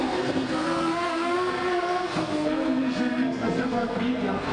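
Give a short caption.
Several autocross race cars running hard at high revs on a dirt circuit, their engine notes wavering up and down in pitch as they lift and accelerate through a bend.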